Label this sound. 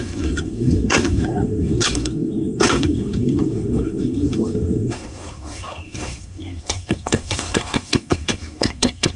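sickle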